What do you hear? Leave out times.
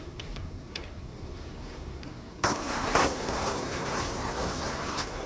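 A few sharp, isolated knocks.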